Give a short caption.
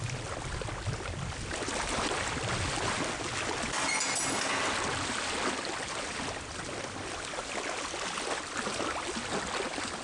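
Small waves lapping and washing on a sandy harbour shore, an uneven steady wash of water.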